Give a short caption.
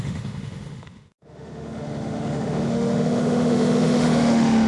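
ATV engines running.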